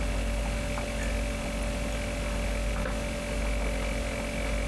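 Room tone: a steady low electrical hum with a few faint clicks, the loudest about two and a half seconds in.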